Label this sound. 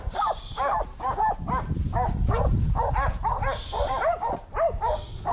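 dog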